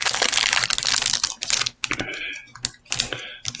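Foil Pokémon booster pack wrapper crinkling and crackling as it is handled and torn open. The crackle is dense for the first couple of seconds, then thins to scattered crackles.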